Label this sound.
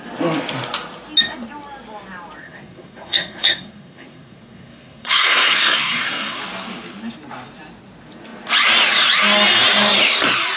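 quadcopter motors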